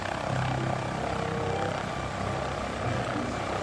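MD 902 Explorer air-ambulance helicopter hovering just off the ground. Its rotor and turbine engine run with a steady, even noise.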